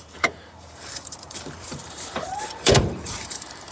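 A door slamming shut once, with a heavy thud, about three seconds in. It is preceded by a few light clicks and a short squeak.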